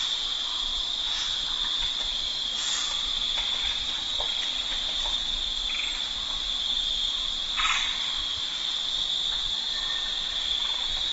Soundscapes > Nature
Afternoon Woods in October - Midwest US (loop)
Sat out in the middle of a nature preserve in northern Indiana with my Clippy EM272 stereo mics plugged into a Tascam X6. You can hear cars and a train in the distance at times but I did some light processing to remove most of it. Loops seamlessly. The leaves are just starting to change colors and fall down when the wind picks up. You can hear chipmunks chirping, squirrels bickering, woodpeckers slowly bonking at the trees, and other birds singing at times all while the crickets and katydids provide a constant ambience.
ambiance, ambience, ambient, autumn, bickering, birds, call, chipmunk, chipmunks, clippy, clippys, crickets, em272, fall, field-recording, forest, katydids, leaves, loop, nature, peck, portacapture, squirrels, tascam, trees, wind, woodpecker, woodpeckers, woods, x6